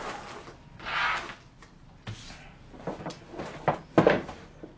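Clear plastic packaging crinkling as it is handled, a few times in the first couple of seconds. Then a quick series of sharp clicks and knocks as the action camera's plastic waterproof housing is handled.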